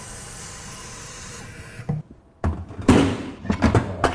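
Kitchen tap water running into a stainless steel pot of cut sweet potato pieces, fading out about two seconds in. A few sharp knocks and clatters follow near the end, the first the loudest.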